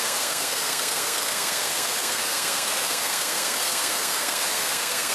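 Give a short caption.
Waterfall rushing: a loud, steady hiss of falling water that does not change.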